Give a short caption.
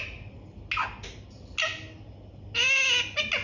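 Rose-ringed parakeet calling: a string of short squawky, chattering calls with pauses between them, bending up and down in pitch.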